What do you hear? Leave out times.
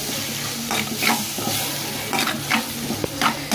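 Chopped tomatoes and onions sizzling in oil in a steel kadai, being cooked down until soft.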